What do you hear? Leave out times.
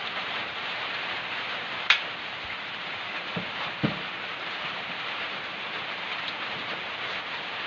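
Steady hiss of rain.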